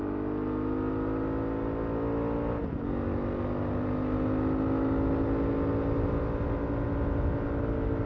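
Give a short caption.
BMW F 900 XR's parallel-twin engine through its stock exhaust, heard onboard at road speed. The engine note rises and falls with the throttle, dipping and climbing again a few times, over a steady rush of wind on the microphone.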